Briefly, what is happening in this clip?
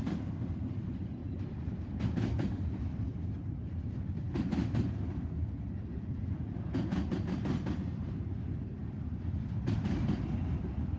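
Double-stack intermodal freight cars rolling past with a steady low rumble.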